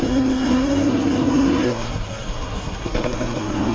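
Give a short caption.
Dirt bike engine under way, its pitch climbing and dropping over and over as the throttle is opened and closed.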